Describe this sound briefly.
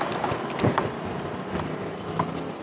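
Steady background ambience with a few scattered light clicks and knocks.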